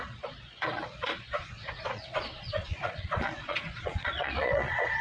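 Sharp clicks and taps of a metal silencer being handled and fitted onto a brass airgun barrel. Chickens cluck in the background.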